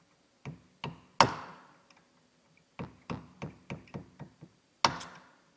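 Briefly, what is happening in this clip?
Ball-peen hammer striking a steel pin punch to drive a roll pin out of a clutch hydraulic fitting held in a vise.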